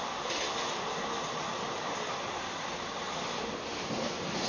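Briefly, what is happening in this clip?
WAP-7 electric locomotive's horn sounding in six blasts of varying length.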